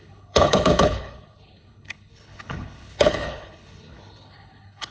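A spoon knocking against the rim of a plastic food-processor bowl to shake off dollops of crème fraîche. There is a quick run of about four taps about half a second in, then a single sharper tap a little after three seconds, with a few faint ticks around them.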